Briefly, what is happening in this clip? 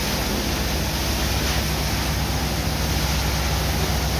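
Steady drone of a pump engine under a constant rush of water from hoses washing sand into slurry.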